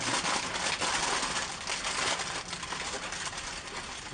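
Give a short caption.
Aluminium foil crinkling and crumpling continuously as it is folded and pressed tightly by hand around a rack of ribs.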